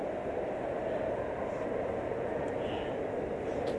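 Escalator running, a steady low rumble mixed with the hum of a busy indoor space. A brief knock comes near the end.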